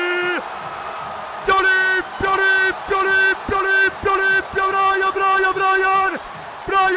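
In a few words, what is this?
commentator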